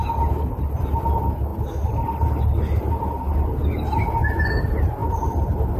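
Birds calling: a short note repeated over and over, about once every two-thirds of a second, with faint higher chirps, over a steady low rumble.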